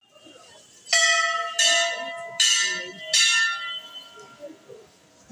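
Hanging temple bell struck four times, about once every three-quarters of a second, each stroke ringing out and fading.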